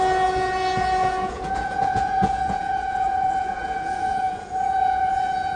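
Indian Railways train horn blowing a long blast. For about two seconds it sounds a chord of several notes; then the lower note drops out and a single tone is held, with a brief break about four and a half seconds in. Wheel clatter runs underneath.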